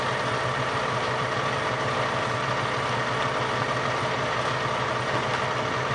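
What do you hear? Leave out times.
An engine running steadily at idle, a constant drone that does not change in pitch or level.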